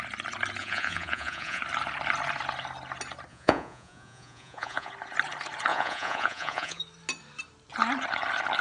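Air blown through metal drinking straws into bowls of dish soap, paint and water, bubbling and frothing as the suds foam up, in three spells with short pauses between. A single sharp knock a little over a third of the way in.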